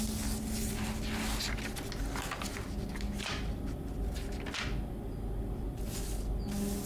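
Paper rustling and sliding as loose sheets of sketches and a sketchbook are handled and leafed through, with two sharp clicks around the middle. A low steady hum sits underneath at the start and again near the end.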